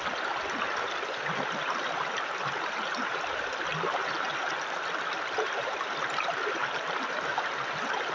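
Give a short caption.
Shallow mountain stream flowing over a stony bed, a steady rush of running water.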